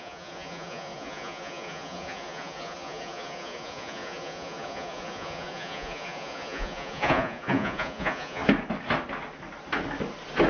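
Bath tap running steadily, pouring water into the tub. From about six and a half seconds in, a run of knocks and clatter as the plastic drum of the Henry vacuum cleaner is handled in the bath.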